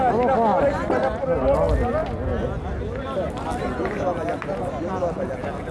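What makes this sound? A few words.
people talking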